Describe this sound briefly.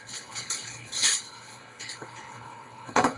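A few sharp metal clinks and rattles of hand tools and bicycle parts being handled during a bicycle teardown.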